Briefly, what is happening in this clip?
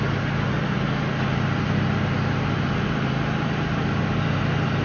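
Norfolk Southern diesel-electric locomotives leading a freight train, their engines running with a steady low drone that grows slowly louder as the train approaches.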